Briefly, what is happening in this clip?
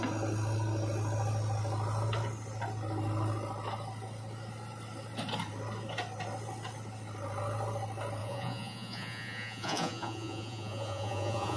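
JCB 3DX backhoe loader's diesel engine running steadily under hydraulic load as the backhoe digs and dumps soil, with a few knocks and clatters of bucket and clods.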